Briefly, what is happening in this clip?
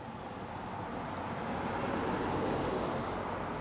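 A road vehicle passing by.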